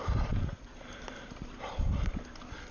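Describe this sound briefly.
Mountain bike riding fast over a rough dirt trail: a continuous rattle and rumble from the bike, broken by irregular heavy thumps as it hits bumps, with the rider breathing hard.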